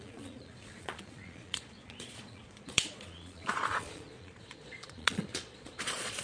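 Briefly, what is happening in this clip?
Plastic Iron Man action figure being handled: its jointed limbs are bent into place, giving several sharp plastic clicks amid the rustle of fingers on the figure.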